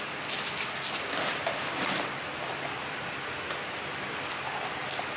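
Clear plastic packaging around a pack of flexible chopping boards crinkling and rustling as it is handled, busiest in the first two seconds and quieter after.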